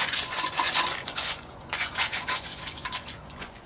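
Scissors snipping away excess parchment paper around a small metal springform pan, in quick crisp cuts with paper crinkling and a brief pause partway through. Metal pans being handled on the counter.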